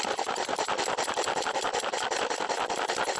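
Pull-cord manual food chopper worked by hand, its blades spinning inside the plastic bowl as the cord is pulled again and again, chopping masala ingredients. It makes a continuous rapid ticking whirr.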